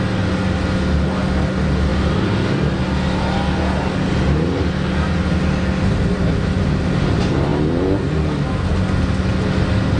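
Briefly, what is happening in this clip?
Suzuki GSX1300R Hayabusa inline-four engine revving up again and again as it accelerates out of tight turns and backs off between them, with other motorcycles running steadily underneath.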